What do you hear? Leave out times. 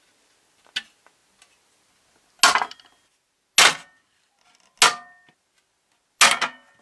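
Hand pop-rivet tool setting a blind rivet through a metal strap tab into a brass box.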